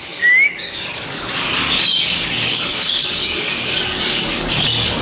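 Many caged small birds chirping together in a bird shop aviary. Two short, loud rising whistles come near the start.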